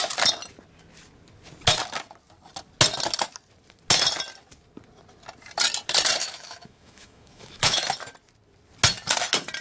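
A run of about ten sharp clanks and clinks, one to two seconds apart, each ringing briefly: a Lucci Air Futura ceiling fan's cheap cast-metal motor housing and plastic parts being struck with a sledgehammer and knocked about as the fan is broken apart.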